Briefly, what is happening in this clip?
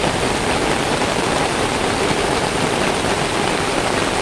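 Steady rain falling on wet paved ground, an even unbroken hiss that neither builds nor fades.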